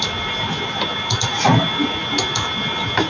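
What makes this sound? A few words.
computer mouse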